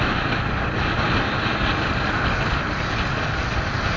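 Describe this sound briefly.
Steady driving noise heard from a camera on a moving vehicle: engine hum under road and wind noise, with no break.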